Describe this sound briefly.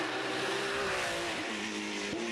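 Porsche 911 GT3 race car's engine at high revs as the car passes at speed.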